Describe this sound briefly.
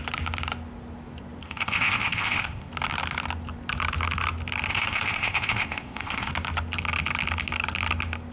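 Typing on a KBD67 Lite R2 mechanical keyboard with Tecware Pearl Teal linear switches on a polycarbonate plate: fast runs of keystroke clacks in bursts, with a few short pauses.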